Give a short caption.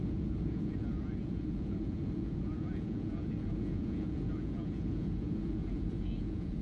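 Airliner cabin noise on the ground at night: a steady, loud low rumble of the engines and the plane rolling, heard from inside the cabin.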